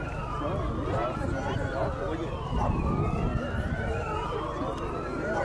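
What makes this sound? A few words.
siren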